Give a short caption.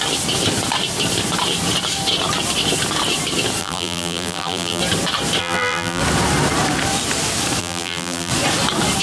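Shredded cabbage sizzling in a hot iron wok over a gas burner, with a metal ladle repeatedly scraping and clanking against the wok as it is stir-fried.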